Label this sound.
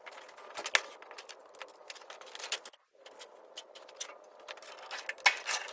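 hand tools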